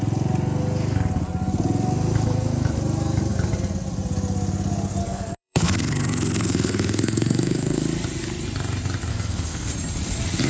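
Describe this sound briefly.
Restored Honda CB100-style motorcycle engine running steadily as the bike is ridden.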